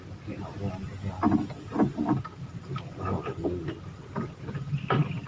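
Irregular knocks, taps and clicks from people moving and handling fishing gear in a small wooden boat, the loudest thump about five seconds in.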